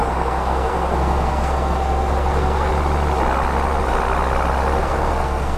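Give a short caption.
Tractor engine running steadily while driving, heavy low-pitched engine note throughout.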